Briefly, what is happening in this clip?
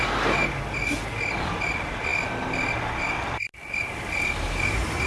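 Night ambience.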